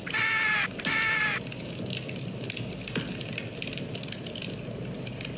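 Campfire crackling, with frequent sharp snaps of burning wood. Near the start come two short high-pitched calls, one right after the other.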